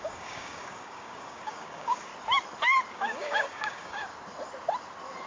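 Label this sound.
puppy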